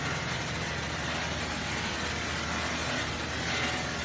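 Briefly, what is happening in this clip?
A 2900 mm CPP cast film line running steadily.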